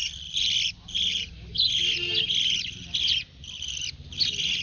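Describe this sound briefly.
A colony of budgerigars chattering: many rapid, high chirps and warbles overlapping without a break.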